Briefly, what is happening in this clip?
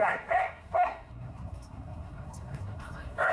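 Shetland sheepdog barking loudly as she runs in play.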